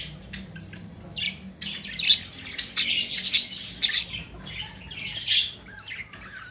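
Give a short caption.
A flock of caged budgerigars chattering and chirping continuously, with the chatter swelling louder at several points.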